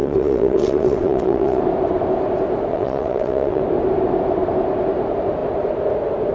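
Loud, steady rushing of wind with a low drone under it, a conjured gust heralding the summoned demon's arrival.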